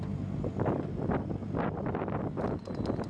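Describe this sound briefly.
Bobcat compact excavator's diesel engine running.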